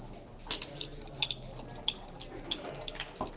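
Backgammon checkers clicking and clacking as a player picks them up and sets them down on the board: a quick, irregular run of sharp clicks, the loudest about half a second in.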